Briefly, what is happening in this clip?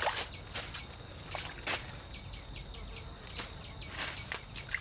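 Insects trilling: one steady high-pitched drone throughout.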